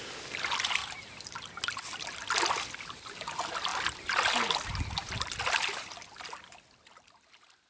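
A hand moving through shallow stream water, sloshing and trickling in several uneven surges, with a low bump about five seconds in. It fades out near the end.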